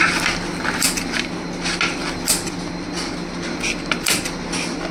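Kitchen scissors snipping through a folded roti quesadilla: a string of short, sharp, irregular snips and clicks, several seconds apart at most.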